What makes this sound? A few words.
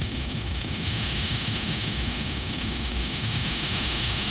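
media reactor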